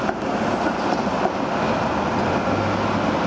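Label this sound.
tram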